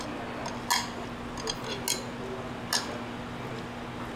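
Metal chopsticks clicking against ceramic side dishes and each other: four sharp clicks, the one about a second in the loudest, over a steady low hum.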